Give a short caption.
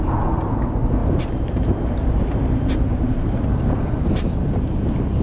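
Boat motor running steadily under a loud low rumble, with scattered faint sharp ticks.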